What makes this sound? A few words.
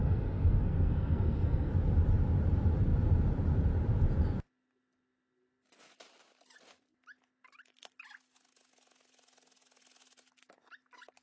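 kitchen utensils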